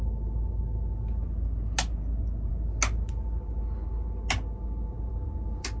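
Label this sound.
light switch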